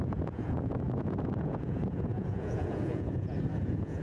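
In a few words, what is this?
vehicle engine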